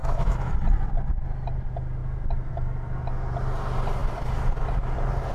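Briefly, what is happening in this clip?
Car driving at a steady speed: a steady low drone of engine and road noise with faint light ticks.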